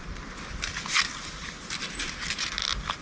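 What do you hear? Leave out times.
Ferro rod scraped with a steel striker to throw sparks into tinder: short rasping strikes and sharp clicks at irregular intervals, with soft handling knocks.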